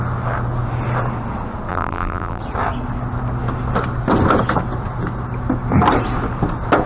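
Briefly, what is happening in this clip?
Scattered knocks, clatters and scrapes of yard equipment being moved about by hand, over a steady low hum.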